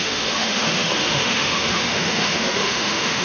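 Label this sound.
steam locomotive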